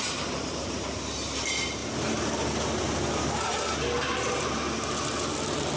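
Electric arc welding on the steel shell of an LPG gas cylinder: a steady, noisy crackle with a low machine hum underneath.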